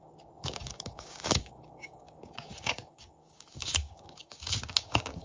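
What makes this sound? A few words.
slime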